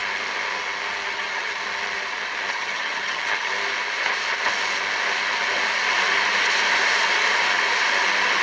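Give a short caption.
Grundig Ocean Boy 210 portable radio hissing with static while it is tuned between stations.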